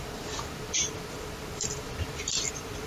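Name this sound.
computer keyboard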